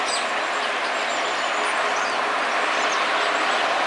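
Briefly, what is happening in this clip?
Steady rush of distant road traffic, with many short, high bird chirps scattered throughout.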